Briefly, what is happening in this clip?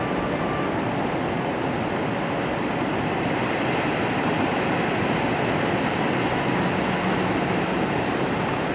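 Steady, even rush of ocean surf breaking along a sandy beach.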